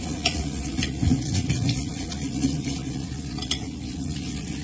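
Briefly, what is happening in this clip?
Tap water running into a stainless steel kitchen sink while a computer motherboard is scrubbed with a sponge under it.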